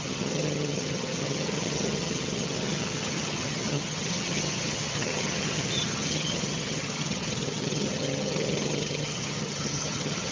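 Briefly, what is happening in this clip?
Busy city street traffic: engines of cars, buses and motorcycles running close by under a steady rush of road noise.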